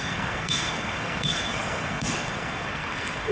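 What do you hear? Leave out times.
Metal tent peg being hammered into the ground: sharp metallic strikes, each with a short ring.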